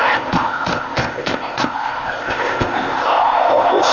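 Arena crowd noise with a quick run of five sharp smacks, about a third of a second apart, between half a second and two seconds in.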